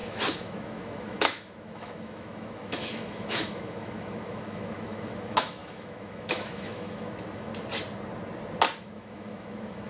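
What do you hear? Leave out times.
Fingerboard tricks on a hard floor.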